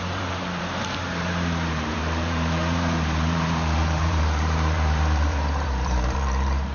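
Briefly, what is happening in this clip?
Off-road 4x4 engines, a UAZ-469 among them, revving and labouring through mud, pitch rising and falling with the throttle.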